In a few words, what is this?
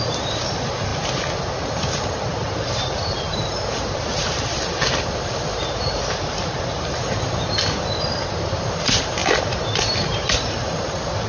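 knocks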